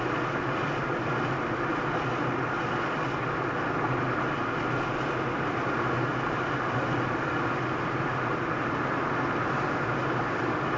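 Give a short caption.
Steady road and engine noise inside a moving car: an even rumble and tyre hiss with a low drone, unchanging throughout.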